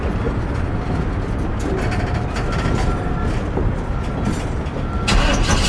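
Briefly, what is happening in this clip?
Car engine rumbling at a low idle.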